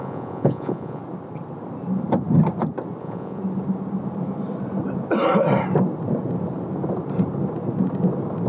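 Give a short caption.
Truck driving slowly over a rutted, snow-covered dirt track, heard from inside the cab.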